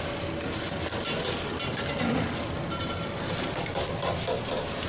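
Thin wire being handled and twisted by hand over a ceramic washbasin: faint, scattered light clicks and ticks.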